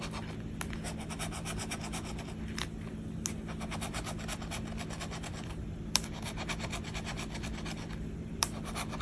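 A scratcher tool scraping the coating off a scratch-off lottery ticket in quick, repeated strokes, with a few sharper ticks along the way. It is faint.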